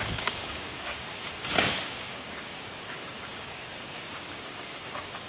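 Two short rustling crashes about two seconds apart, the second louder, as fronds cut from an oil palm with a long-poled egrek sickle come down.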